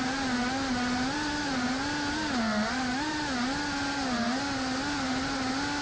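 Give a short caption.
A 3.5-inch FPV quadcopter's brushless motors and propellers buzzing loudly over a hiss of propeller wash, heard from the drone's own camera. The pitch wavers up and down constantly as the motor speed changes.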